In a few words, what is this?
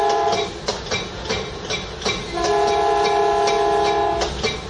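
train horn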